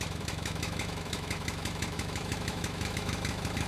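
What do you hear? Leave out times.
Tractor engine sound running steadily.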